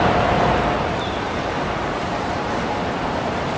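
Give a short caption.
Steady rushing of water and wind, with no clear pitch and no distinct events.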